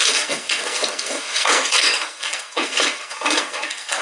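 Cardboard shipping box being handled and opened by hand: rustling and scraping of cardboard, with two sharp, louder snaps about halfway through.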